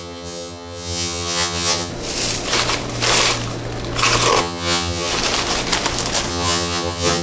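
Crinkle-cut paper shred rustling and crinkling in irregular handfuls as it is pressed and tucked into a cardboard shipping box. A steady low hum runs underneath.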